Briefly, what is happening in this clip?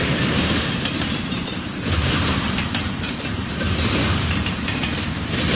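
Double-stack intermodal train's well cars rolling past, steel wheels clicking and clattering over the rail joints above a steady rumble that swells and eases as the cars go by.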